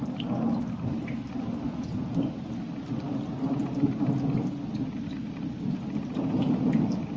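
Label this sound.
thunder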